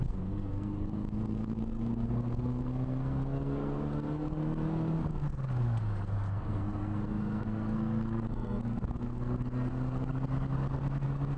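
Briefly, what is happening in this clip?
Toyota Starlet KP61's 1.3-litre 4K-E four-cylinder engine heard from inside the cabin under hard driving: its note climbs steadily and drops sharply at each gear change or lift, several times over.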